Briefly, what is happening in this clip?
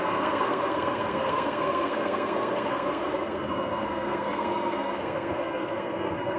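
Sur-Ron electric dirt bike riding along: the electric motor and chain drive whine over tyre and wind noise.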